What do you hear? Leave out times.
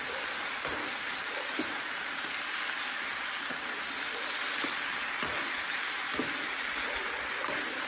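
Japchae noodles and vegetables frying in an electric skillet as they are tossed with wooden chopsticks: a steady hiss, broken now and then by sharp clicks of the chopsticks against the pan.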